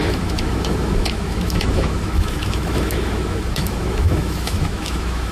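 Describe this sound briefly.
Adhesive vinyl decal and its paper backing being handled and peeled apart: scattered crackles and sharp ticks of the film and paper.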